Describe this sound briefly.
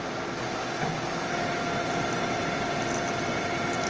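CNC lathe running while it cuts a double-start thread into a metal shaft under flowing coolant.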